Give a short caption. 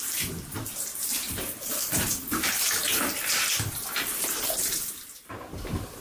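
Hands rubbing oil and spices into the skin of a raw turkey: a run of soft, irregular, wet-sounding rubbing and squishing strokes.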